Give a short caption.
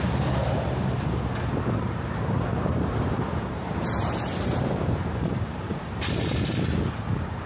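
Diesel semi-trucks passing on a road, engines running steadily under road noise.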